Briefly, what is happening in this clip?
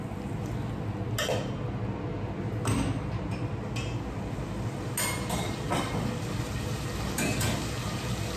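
Onions and tomatoes frying in a pan with a steady sizzle.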